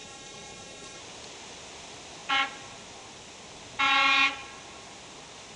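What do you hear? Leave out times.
Horn of a diesel passenger railcar sounding two blasts.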